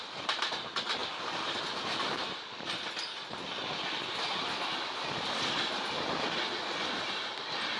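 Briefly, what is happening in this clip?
Two trains passing each other at speed on adjacent tracks: a steady, loud roar of wheels and rushing air with clattering wheels on rail, heard from the open door of a moving passenger train.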